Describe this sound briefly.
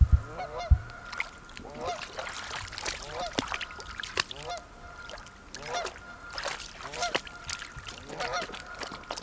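A flock of geese honking.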